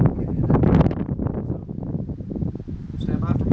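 Wind buffeting the microphone with rough handling noise as the camera is moved, and a brief indistinct voice near the end.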